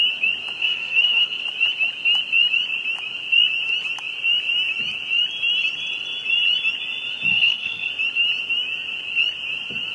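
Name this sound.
beaver tail slap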